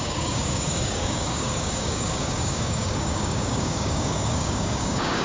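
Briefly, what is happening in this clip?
Volonaut Airbike's jet engines running loudly.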